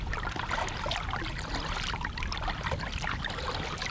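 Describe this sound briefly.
Water splashing and trickling around a moving kayak's hull and paddle, with many small irregular drips and splashes over a steady low rumble.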